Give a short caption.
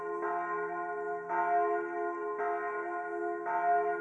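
Church bells of the French Church (Französische Kirche) in Bern ringing a peal: several bells strike over and over, their tones overlapping and ringing on without a break.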